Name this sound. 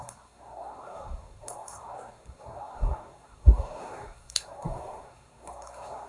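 plastic parts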